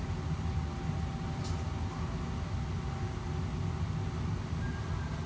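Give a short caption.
Steady low roar of commercial wok burners and the kitchen extraction hood, broken by a few sharp clanks of a metal utensil against a steel wok.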